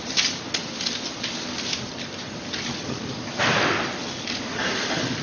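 Thin pages of a Bible rustling and clicking as they are leafed through at a lectern, picked up by a close microphone. About three and a half seconds in, a short cough into the hand.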